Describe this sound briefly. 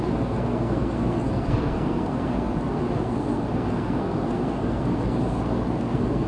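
Steady low background hum of room noise.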